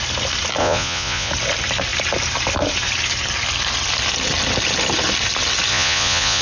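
Chopped vegetables (bean sprouts, snow peas, onion and red pepper) sizzling steadily as they fry in a pan, with scattered light clicks and one sharp knock a little over two seconds in.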